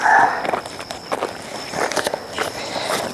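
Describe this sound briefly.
Footsteps crunching on a gravel road, an irregular run of steps.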